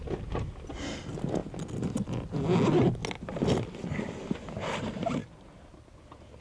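Hands rummaging in a soft nylon Tuff Products range bag: fabric rustling and scraping, loudest about two and a half seconds in. A few short sharp clicks follow near the end.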